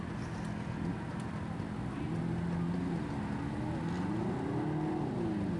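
Several vehicle engines idling together, with one revving up and back down a few times, most strongly about four to five seconds in.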